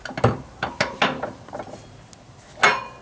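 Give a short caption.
Scattered sharp metal clinks and knocks from a spoked motorcycle front wheel and its axle being handled and set up under a hydraulic shop press.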